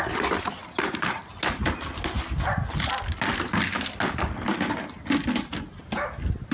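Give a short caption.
Boxer puppy knocking and dragging a plastic plant pot around on brick paving: repeated sharp knocks and scrapes of the pot against the bricks, spread unevenly through the whole stretch.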